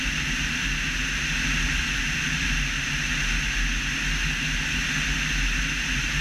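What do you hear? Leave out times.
Steady in-flight noise of an Evektor EV-97 Eurostar light aircraft, heard from a camera on its tail: rushing airflow with a low drone underneath.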